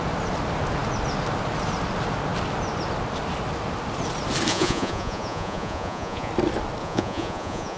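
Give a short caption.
Hands and a scoop scraping and scooping dry dirt and gravel in a small dug hole.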